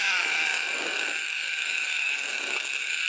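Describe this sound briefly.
Nitro RC truck's HPI F4.6 two-stroke glow engine running hard, its high pitch rising and falling over and over as the throttle is worked.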